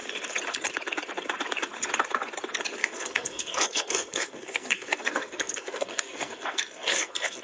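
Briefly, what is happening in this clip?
Close-miked eating sounds: a man chewing and biting mouthfuls of mutton curry and rice eaten by hand, a dense, continuous run of mouth clicks and crackles.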